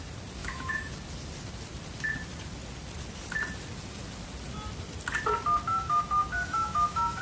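Mobile phone keypad tones: a few single beeps a second or so apart, then, about five and a half seconds in, a quick run of touch-tone (DTMF) dialing tones, roughly five a second, as a phone number is dialed.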